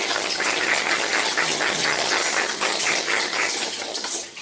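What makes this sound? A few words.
applause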